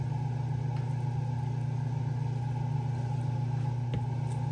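Steady low mechanical hum, like a fan or motor running, with no change in pitch or level.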